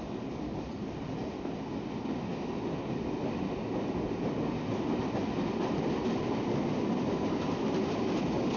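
London Underground Metropolitan line A Stock train pulling out of the platform, its wheels clattering over the rail joints. The rumble grows louder as it gathers speed and eases slightly near the end as the last car leaves.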